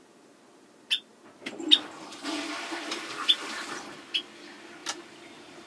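Toilet flushing off-mic: water rushing for about three seconds, then a steady hum as the cistern refills. A few short, sharp chirps or clicks stand out over it.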